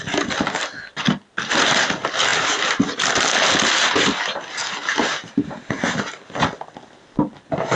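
Crumpled brown kraft packing paper rustling and crinkling as it is pulled out of a cardboard box, loudest in a long stretch around the middle, with a few light knocks against the cardboard.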